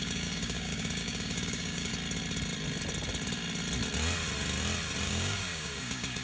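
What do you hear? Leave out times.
Husqvarna 375K chainsaw converted to a 372XP with a 52 mm big-bore kit, its two-stroke engine idling.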